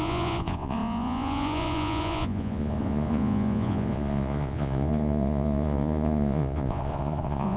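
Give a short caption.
Audi S1 rally car's turbocharged five-cylinder engine revving hard on dirt, its pitch climbing and dropping back sharply at each gear change, again and again.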